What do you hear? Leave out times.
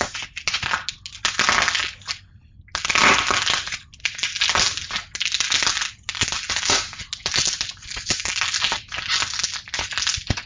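Crisp crackling and crunching of a hardened, painted clay figure being squeezed and pulled apart by hand, its brittle coating breaking over soft clay, in repeated bursts with short pauses.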